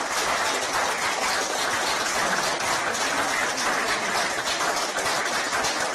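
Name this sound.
applause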